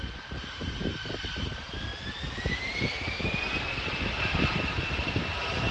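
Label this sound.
aircraft engine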